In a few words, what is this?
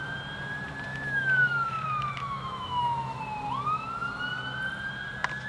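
siren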